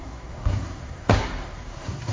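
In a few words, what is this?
thump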